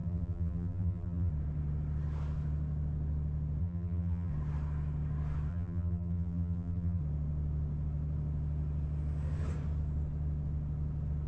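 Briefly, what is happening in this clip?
Car driving on a wet road: a steady low engine and road drone.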